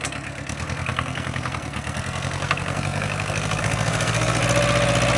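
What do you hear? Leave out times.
Kubota L1501DT compact diesel tractor engine running steadily.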